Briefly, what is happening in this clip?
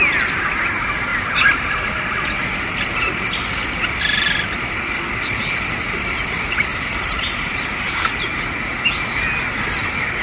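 Busy chirping of birds and insects: a steady high trill runs under many short whistled calls and glides.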